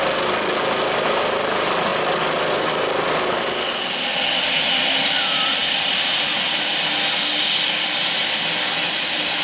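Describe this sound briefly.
Airbus H145 rescue helicopter landing and running on the pad.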